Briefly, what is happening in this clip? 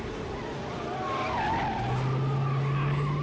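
Car tyres squealing in a skid, a wavering screech over a steady rush of engine and road noise.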